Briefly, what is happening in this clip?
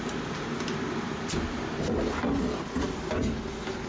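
Pressure washer jet spraying a grimy brake and clutch pedal assembly.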